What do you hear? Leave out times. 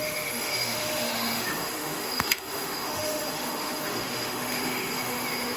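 Upright vacuum cleaner running on carpet, a steady motor hum with a high whine over the rush of air.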